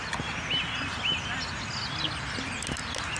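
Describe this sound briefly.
Birds chirping and calling, many at once, with a few scattered sharp knocks.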